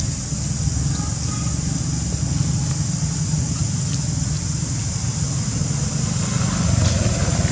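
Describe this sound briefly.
Steady outdoor background noise: a low rumble like wind or distant traffic, under a constant high hiss.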